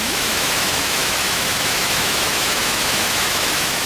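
Steady loud hiss of static from an analogue TV receiver's sound channel with no usable signal. It is the sign of the distant sporadic-E signal having faded into the noise.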